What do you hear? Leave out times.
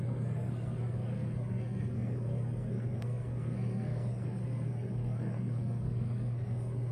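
Diesel freight locomotives of an approaching train, a steady low engine rumble with an even hum.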